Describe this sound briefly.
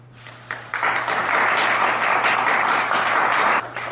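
Audience applauding.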